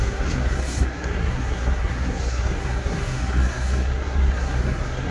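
Steady low drone of a moving car's engine and tyres heard inside the cabin, with a hiss of tyres on wet pavement.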